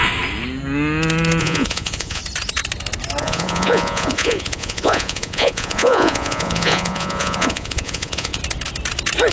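A cow mooing about four times, each a drawn-out call a couple of seconds apart, with a few short clicks in between.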